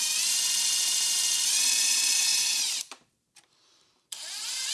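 Kobalt cordless drill/driver running twice while driving screws for a cable clamp. The first run is a steady whine lasting about three seconds that shifts in pitch under load. The second, shorter run near the end rises in pitch.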